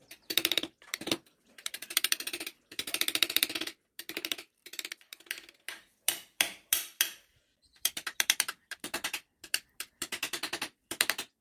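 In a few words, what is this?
mallet and chisel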